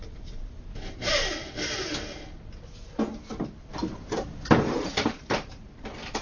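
Handling noise from someone working overhead and stepping down: rubbing and scraping about a second in, then a scattered run of light knocks and clicks, the loudest knock just before five seconds.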